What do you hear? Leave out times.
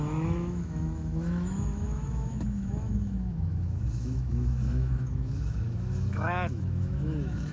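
Off-road 4x4 engine revving, its pitch rising and falling several times over a steady low rumble.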